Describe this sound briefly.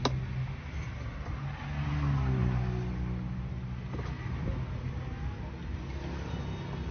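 Road traffic passing close by: a steady low rumble, with several vehicles rising and fading one after another. Now and then there are light clinks.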